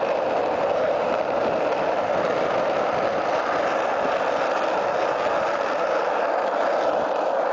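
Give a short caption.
Skateboard wheels rolling fast over an asphalt street: a loud, steady rolling noise with no let-up.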